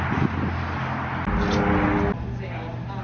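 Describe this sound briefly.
A car door opening and shutting.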